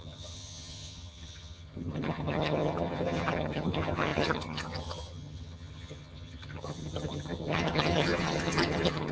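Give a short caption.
Scuba diver breathing through a regulator underwater.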